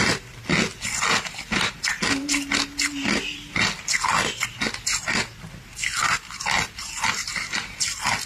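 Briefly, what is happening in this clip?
Hard clear ice being bitten and chewed close to the microphone: a dense run of sharp, irregular crunches and cracks.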